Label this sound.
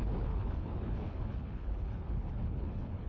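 car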